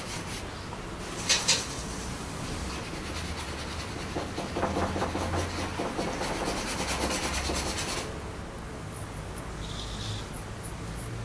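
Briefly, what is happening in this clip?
A drawing tool scraping and rubbing pastel colour onto a painting's surface in long continuous strokes.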